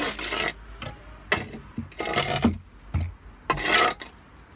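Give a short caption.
Shovel and hand scraper scraping muck off a concrete floor in repeated strokes.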